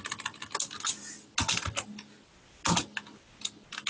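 Typing on a computer keyboard: a quick run of keystrokes at first, then a few short clusters of key presses with pauses between.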